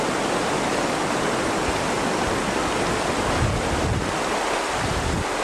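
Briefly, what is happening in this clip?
Shallow river rapid rushing steadily over and around boulders: whitewater close by.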